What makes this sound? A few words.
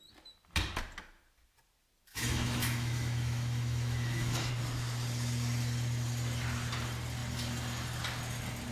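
garage door opener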